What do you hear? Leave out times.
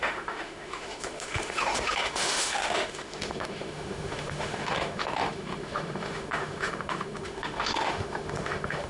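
Dog crunching dry treats that it noses out of a treat-dispensing ball, with irregular small clicks and knocks on a laminate floor.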